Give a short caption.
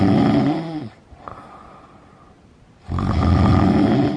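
A person snoring.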